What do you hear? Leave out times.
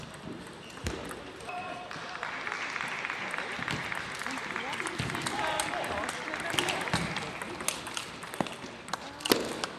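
Table tennis ball clicking off rubber-covered bats and bouncing on the table in rallies, quick sharp ticks one after another.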